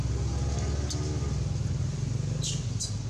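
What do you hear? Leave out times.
Steady low rumble of a motor vehicle's engine.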